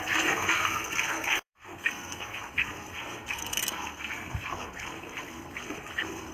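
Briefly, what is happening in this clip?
Milk squirting by hand from a cow's teats into a plastic bucket: a steady rush of rapid squirts as the hands work in turn.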